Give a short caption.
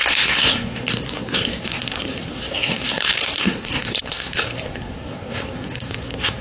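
Clear purple slime being squeezed, stretched and folded by hand, crackling and squelching.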